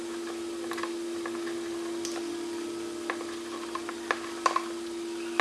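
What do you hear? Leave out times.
Small irregular clicks and ticks of hands handling electrical wiring and fittings on a metal rack, over a steady hum.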